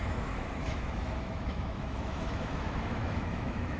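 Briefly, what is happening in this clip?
Articulated tram running past with a steady low rumble, its wheels giving a few faint clicks over the rail joints.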